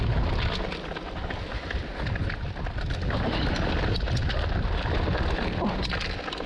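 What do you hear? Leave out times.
Mountain bike descending a wet, rough dirt singletrack, heard from a camera mounted on the bike: a steady rush of tyre and wind noise with constant rattling and clattering of the bike over the ground.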